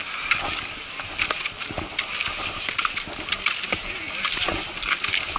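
Footsteps of several hikers on stone steps and a stone-paved path: irregular scuffs and clicks of shoes and sandals on rock.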